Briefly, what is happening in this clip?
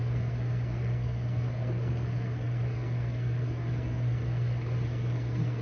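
Steady low mechanical hum throughout.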